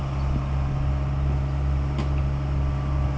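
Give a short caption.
Daewoo 75V compact excavator's diesel engine running steadily while digging, with a steady higher tone over the low engine note.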